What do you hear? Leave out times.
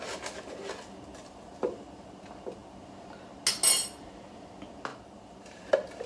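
Brown sugar being scooped out of its container and knocked into a pan.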